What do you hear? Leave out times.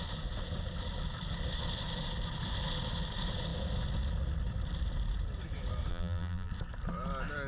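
Outboard motor running steadily at cruising speed, pushing a small open boat across the sea.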